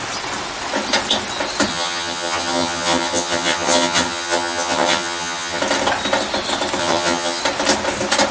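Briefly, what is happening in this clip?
Rain in a gutter: a steady wash of rain with irregular sharp drips and splashes ticking over it.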